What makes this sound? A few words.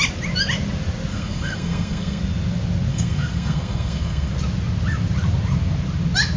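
puppy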